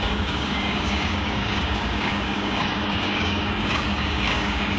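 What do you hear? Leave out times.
Steady low rumble and hum of an indoor show-jumping arena.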